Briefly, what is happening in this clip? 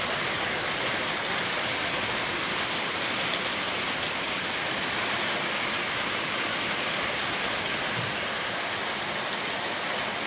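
Thunderstorm rain falling steadily, an even hiss with no thunder.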